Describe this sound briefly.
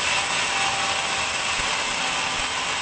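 Large band sawmill blade running and cutting lengthwise through a teak log, a steady mechanical saw noise.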